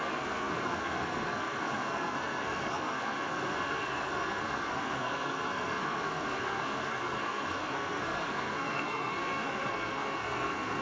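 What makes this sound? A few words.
hairdryer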